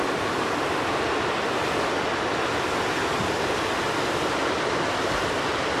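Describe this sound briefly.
Ocean surf breaking and washing up a sandy beach.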